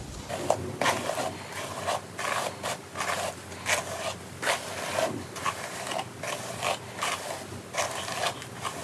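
Pink Tangle Teezer detangling brush drawn through long curled hair in quick repeated strokes, a faint scratchy brushing.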